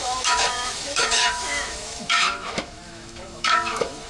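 Long-handled metal spatula scraping and tossing leafy greens in a large steel wok, four strokes over a steady sizzle as the greens fry.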